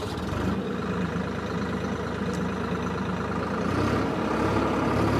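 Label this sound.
tractor engine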